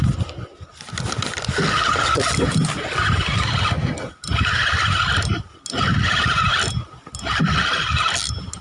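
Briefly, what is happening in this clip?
Wind buffeting the microphone on an open boat at sea.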